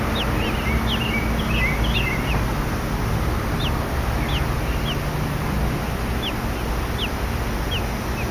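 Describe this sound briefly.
Three-day-old American robin nestlings begging for food with rapid, thin, high peeps in clusters.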